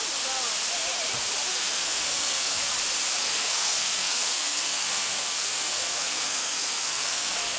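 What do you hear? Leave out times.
Tall indoor waterfall pouring down a plant-covered artificial mountain: a steady, even rushing noise. Faint voices of people talk over it now and then.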